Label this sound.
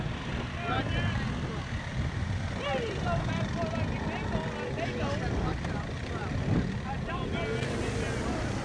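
ATV engine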